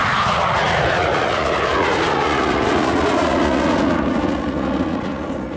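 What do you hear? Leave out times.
A CF-18 Hornet's twin afterburning turbofans roar as the jet climbs away just after takeoff with its gear down.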